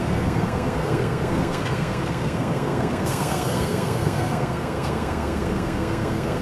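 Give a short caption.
Interior of a NABI transit bus under way: its Cummins ISL9 diesel engine and drivetrain run with a steady drone and a held whine, over road noise.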